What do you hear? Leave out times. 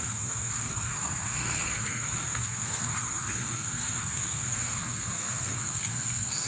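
Steady outdoor ambience: a constant high-pitched insect drone over a low background rumble.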